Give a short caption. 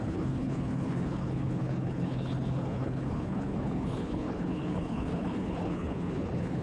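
Busy bus-stand traffic: idling diesel bus engines give a steady low hum over general road noise.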